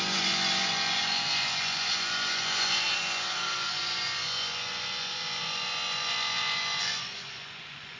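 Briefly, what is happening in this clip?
Elumatec MGS 105 II mitre saw's circular blade cutting through an aluminium profile, a loud ringing noise with several steady tones.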